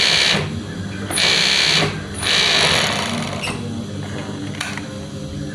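Industrial overlock sewing machine stitching in three short bursts, each about a second or less, over the steady hum of its running motor. A single sharp click comes a little after four seconds in.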